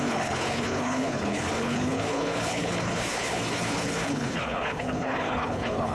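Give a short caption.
Chevrolet Monte Carlo's engine revving up and down several times during a burnout, its rear tyres spinning and squealing on the pavement.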